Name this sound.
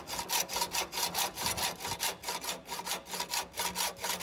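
hacksaw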